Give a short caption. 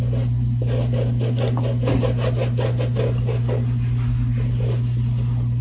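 Round pituá brush scrubbing paint onto canvas in quick circular strokes, a faint, evenly repeated scratchy swishing, over a steady low hum.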